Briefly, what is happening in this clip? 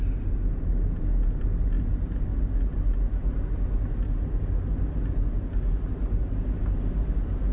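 Steady low rumble of a moving vehicle, engine, tyres and wind on the microphone.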